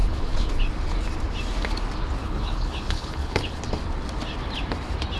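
The plastic hook-on edging of a mower's fabric grass-catcher bag being worked onto its metal frame by hand, giving scattered light clicks and handling noise. Birds chirp in short repeated calls in the background.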